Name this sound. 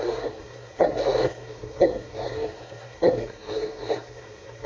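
hand plane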